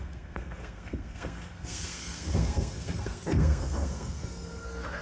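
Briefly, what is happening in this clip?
Commuter electric train starting off from a station.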